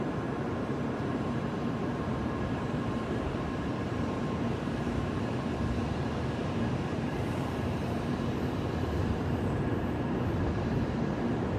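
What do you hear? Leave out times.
N700-series Shinkansen train pulling out past the platform: a steady running noise with a constant whine.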